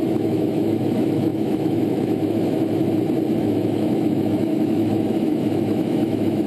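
Steady drone of a T-38 jet in flight, heard from inside its cockpit: even engine and airflow noise with a low constant hum.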